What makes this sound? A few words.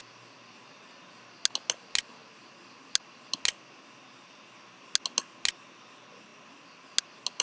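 computer mouse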